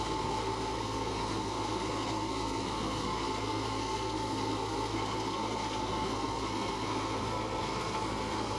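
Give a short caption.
Wheat thresher and the tractor driving it, running steadily at working speed: a loud, constant mechanical drone.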